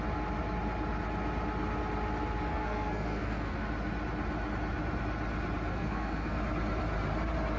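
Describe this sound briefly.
Case IH MX240 tractor's 227 hp CDC diesel engine idling steadily.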